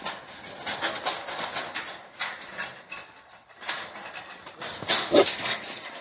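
Several wild boars caught in a steel wire-mesh cage trap, shifting about and knocking and rattling against the mesh in many short sharp clatters. One loud boar call sounds about four and a half seconds in.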